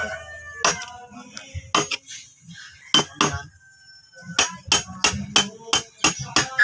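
Hammer striking a wood chisel, cutting notches into a soft gmelina wood beam: sharp single knocks. They are spaced at first, then after a short pause around the middle come faster, about three a second.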